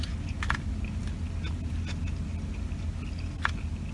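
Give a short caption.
Close-up chewing of pork fried rice, with scattered soft mouth clicks and smacks and a plastic spoon working in the takeout tray, over a steady low hum.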